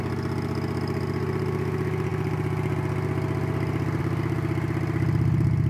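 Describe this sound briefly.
The 24-horsepower Honda V-twin engine of a Wacker Neuson RD12 vibratory road roller, running steadily.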